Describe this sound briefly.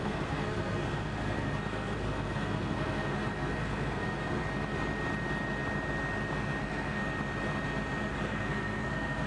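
Helicopter engine and rotor running steadily in flight, heard from inside the cabin: a dense, even drone with a steady high whine over it.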